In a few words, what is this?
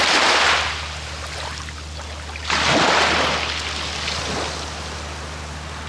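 ocean waves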